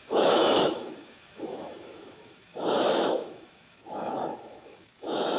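A woman breathing slowly and audibly while resting, close to the microphone: three breath cycles, each louder breath followed by a softer one.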